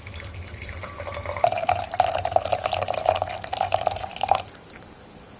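Water poured in a thin stream into a glass pot onto a tea bag, a splashing trickle. It grows louder about one and a half seconds in, then drops away suddenly over a second before the end.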